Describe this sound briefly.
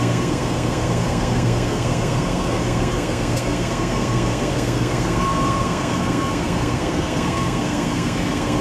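Steady running noise of a room air conditioner: an even hiss over a low hum, with a constant faint high tone.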